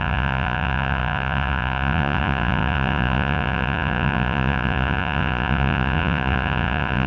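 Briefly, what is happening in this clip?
Fire truck's diesel engine idling in a steady drone, its pitch rising and falling a few times.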